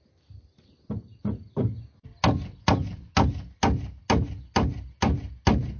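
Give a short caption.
Hammer driving nails into the pine post and frame of a wooden window. First a few scattered blows.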